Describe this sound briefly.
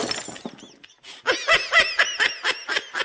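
A man laughing in quick bursts.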